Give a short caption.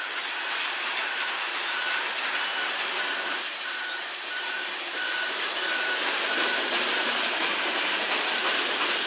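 Freight train cars, tank cars and a boxcar, rolling past close by, their steel wheels clicking in quick runs over the rail joints.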